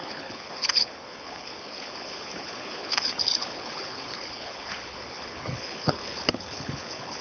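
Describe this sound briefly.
Open-air sound of bicycles riding past on a tarmac path.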